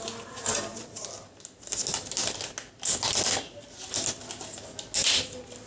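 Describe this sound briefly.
Small clear plastic packet crinkling as it is handled and cut open with a knife: a run of short, irregular rustles.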